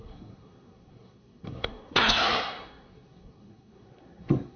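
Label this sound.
nail gun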